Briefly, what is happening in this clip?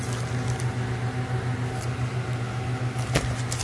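Clear plastic record sleeves crinkling and clicking now and then as 45 rpm singles are handled.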